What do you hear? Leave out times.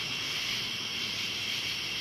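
A steady chorus of night insects in the woods: a continuous, rhythmic, high-pitched rasping that sounds like a shaker being shaken back and forth.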